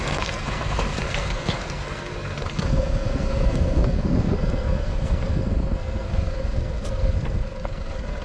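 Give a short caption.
Mitsubishi L200 pickup driving off-road, its engine running steadily under a low rumble, with scattered knocks and clatter.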